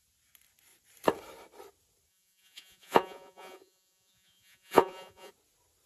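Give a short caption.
Wide-bladed kitchen knife chopping green chili peppers on a wooden cutting board.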